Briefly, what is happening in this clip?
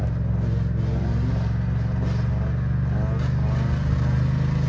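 Motorcycle engines on the move: a steady low engine drone.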